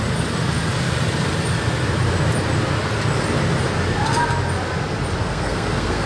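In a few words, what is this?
traffic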